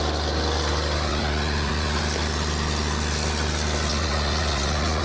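Steady low hum with a rush of air over it, heard inside a pickup truck's cab with the engine running; it cuts in suddenly just after the start.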